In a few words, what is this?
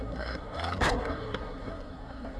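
car horn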